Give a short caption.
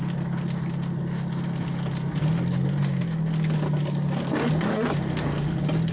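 Car engine running at idle, heard from inside the cabin, its hum rising and falling gently a few times as the car inches forward in stop-and-go traffic.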